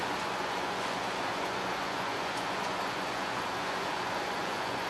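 Steady, even rushing background noise with no change in level.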